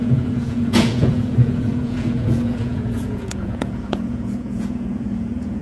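Refurbished Precor elliptical cross-trainer running with a steady low hum, just switched on. A sharp clack comes about half a second in and two lighter clicks around three and a half seconds in.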